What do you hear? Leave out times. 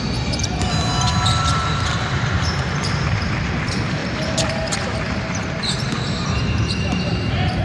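Live basketball in an indoor arena: a basketball bouncing on the hardwood court, and sneakers squeaking in short high chirps, over the steady murmur of voices in the hall.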